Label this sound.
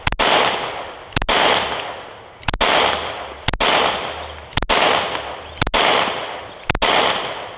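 pistol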